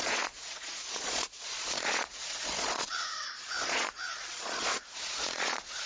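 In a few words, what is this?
footsteps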